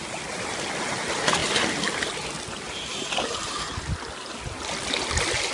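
Sea water sloshing and lapping against shoreline rocks, with a few low thumps in the second half.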